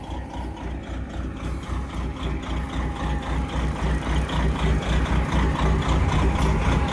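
International cabover semi tractor's diesel engine running at low speed as the tractor backs up. Its steady low engine beat grows gradually louder.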